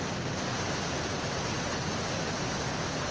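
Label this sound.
stream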